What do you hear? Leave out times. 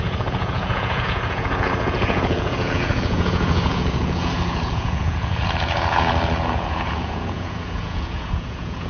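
Crop-spraying helicopter flying low nearby, its engine and rotor running steadily.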